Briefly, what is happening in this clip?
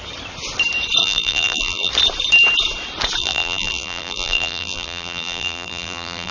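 Small chimes tinkling faintly and irregularly.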